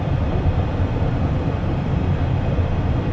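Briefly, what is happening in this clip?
Steady cockpit noise of an Embraer Phenom 100 twin-turbofan jet descending on approach to land: the rush of air over the airframe and the low hum of its engines.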